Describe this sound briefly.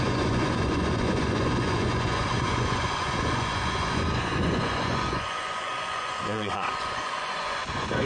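A 1500-watt electric heat gun switched on and running at full power off a 1500-watt power inverter.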